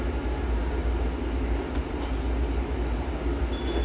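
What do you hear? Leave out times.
Steady low hum of commercial kitchen equipment running.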